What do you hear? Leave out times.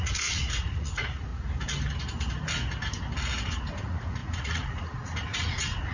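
Trampoline springs creaking and the mat knocking as a person jumps and lands on it on hands and feet, in irregular knocks.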